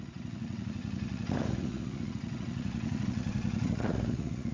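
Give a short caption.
Royal Enfield Super Meteor 650's 648 cc parallel-twin engine running through a new full-system stainless-steel exhaust with no dB killer fitted.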